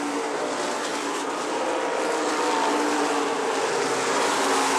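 Pure stock dirt-track race cars running on the oval, a steady engine noise that grows a little louder near the end.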